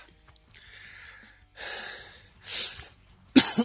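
A person breathing audibly in several short, hissy breaths close to the microphone, with a sharp cough near the end.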